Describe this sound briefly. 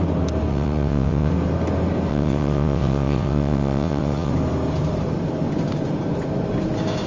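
Ride noise inside a 2002 Blue Bird CS transit bus.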